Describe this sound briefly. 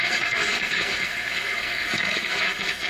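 PYE 39HC valve shortwave receiver on the broadcast band putting out a hissy, crackling static with steady tones through its speaker, the 'funny tone thing' of a set that is not receiving properly.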